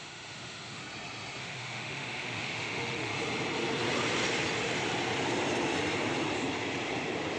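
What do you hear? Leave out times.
Passenger train rolling past at close range as it pulls in to stop at a station.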